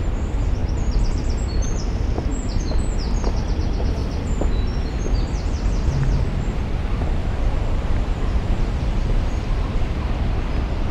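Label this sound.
bird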